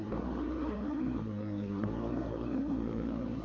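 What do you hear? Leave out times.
Yamaha Warrior 350 ATV's single-cylinder four-stroke engine, on an aftermarket exhaust with a carburettor, running under load on a dirt trail. Its pitch rises and falls again and again with throttle and gear changes.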